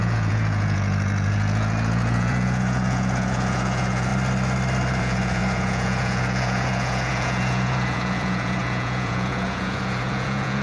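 Ferguson tractor engine running steadily as the tractor is driven. Its note sags briefly about half a second in, then recovers and holds even.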